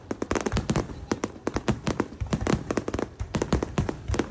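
Fireworks barrage: a rapid, irregular string of shell bursts and crackling, many bangs a second.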